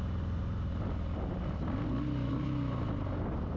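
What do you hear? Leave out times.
2020 Harley-Davidson Fat Boy's V-twin, built up to 117 cubic inches with a Screamin' Eagle Stage 4 kit, running at low cruising speed with a steady, deep note.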